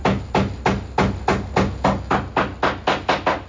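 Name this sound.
hammer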